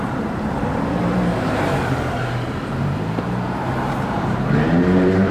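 Vehicle motor hum in slow town traffic, heard from inside a car: the pitch sinks as the car slows almost to a stop, then rises near the end as it pulls away again.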